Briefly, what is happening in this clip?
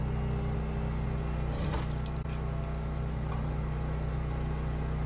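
Gas engine of a Wolfe Ridge 28 Pro hydraulic log splitter running steadily, with a few sharp knocks and cracks as rounds are set on the beam and split.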